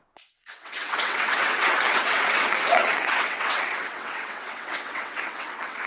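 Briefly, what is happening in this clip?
Audience applauding.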